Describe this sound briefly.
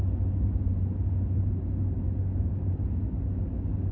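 Car cruising at motorway speed, heard from inside: a steady low rumble of tyre, road and engine noise with no changes.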